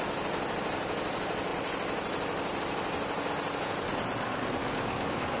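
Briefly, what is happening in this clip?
Multi-head computerized embroidery machine running steadily, its needles stitching rapidly into fabric in a loud, even mechanical din.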